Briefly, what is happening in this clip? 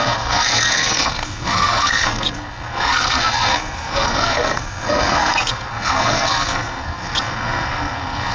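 High-pitched whine of a radio-controlled rock crawler's small electric winch motor hauling the truck up a rocky slope.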